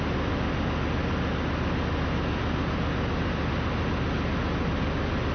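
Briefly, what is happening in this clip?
Ship's engine-room machinery running steadily: a loud, even din with a low hum beneath it.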